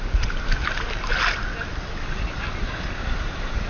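Sea water sloshing and lapping against a waterproof camera housing held at the surface, with a low rumble of water on the housing. There is a short splash about one and a half seconds in and a sharp tap near the end.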